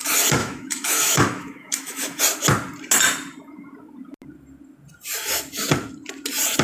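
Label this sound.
vegetable peeler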